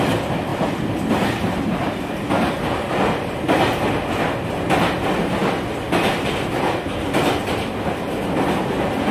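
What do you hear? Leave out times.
Meitetsu 5000 series electric train running at speed, heard inside the passenger car: a steady rumble of wheels and running gear with frequent clicks as the wheels cross rail joints. Its running sound is that of the older 1000 series Panorama Super.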